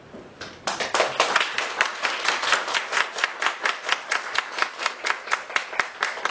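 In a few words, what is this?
applause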